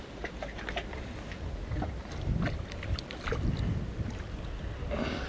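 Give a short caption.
Small waves lapping at the shore.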